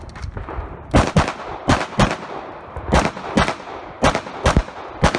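A shot timer gives a short start beep, then a Tanfoglio Stock 2 pistol fires about a dozen rapid shots. The shots come mostly in quick pairs, double-taps, with short gaps between the pairs.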